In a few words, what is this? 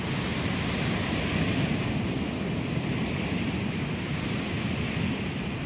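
ocean waves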